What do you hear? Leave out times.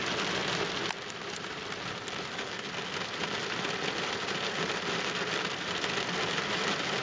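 Steady rain falling on a car, heard from inside the car.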